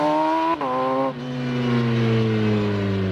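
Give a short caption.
A KTM X-Bow and a 1000cc Honda Fireblade-engined shifter kart launching from a standing start at full throttle.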